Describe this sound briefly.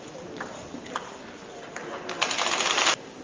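Sports-hall background of voices with scattered sharp clicks, table tennis balls being bounced and hit.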